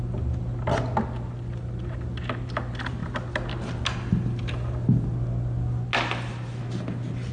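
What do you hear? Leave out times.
Socket ratchet wrench clicking as bolts are backed out of threaded inserts, in several bursts of rapid ratcheting with short pauses between.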